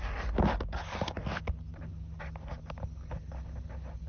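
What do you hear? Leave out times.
Footsteps and scuffs on a rubber EPDM membrane roof: a run of uneven knocks.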